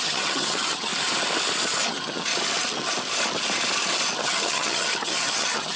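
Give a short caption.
Wood lathe running while a hand-held gouge cuts into a spinning segmented wooden blank: a continuous rough, hissing cut that rises and falls in level, with a few brief dips.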